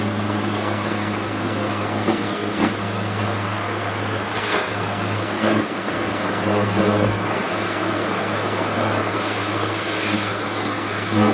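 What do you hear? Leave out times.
Kärcher pressure washer running with a steady hum while its water jet hisses and spatters onto a plastic sun lounger.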